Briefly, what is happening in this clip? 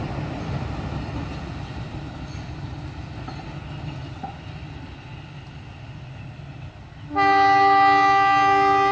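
Diesel rail inspection trolley (lori dresin) running past on the track.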